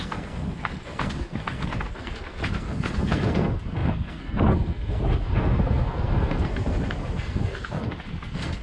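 Off-road motorcycle ridden slowly along a rough dirt singletrack, the engine's low running under wind buffeting on the microphone, with frequent knocks and rattles from the bike over bumps. It is loudest just after four seconds in.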